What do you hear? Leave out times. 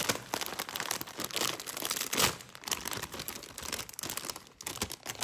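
Plastic potato-chip bag crinkling and rustling as it is handled and opened, in dense crackly bursts.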